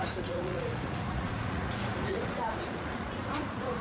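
Soft, intermittent talking over a steady low background hum.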